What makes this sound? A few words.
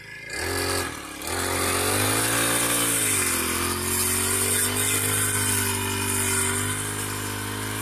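brush cutter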